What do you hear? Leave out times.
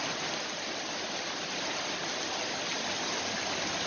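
Heavy rain pouring steadily onto a road, with vehicles swishing through the standing water.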